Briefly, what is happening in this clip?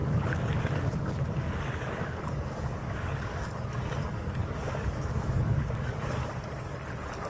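Gusting wind buffeting the microphone with a low rumble, over the rough wash of choppy harbour water, swelling and easing.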